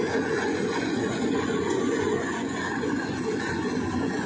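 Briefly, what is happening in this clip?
Lovol RG108 Plus combine harvester running steadily while cutting and threshing paddy: a constant drone of engine and machinery with no breaks.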